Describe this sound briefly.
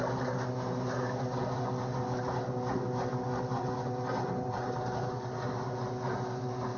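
Engine of a drain-cleaning machine running steadily at one constant speed, an even drone that does not change.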